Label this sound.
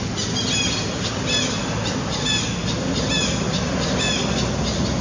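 animal call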